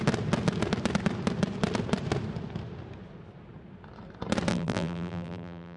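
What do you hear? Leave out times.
Aerial fireworks display: a few separate shell bursts.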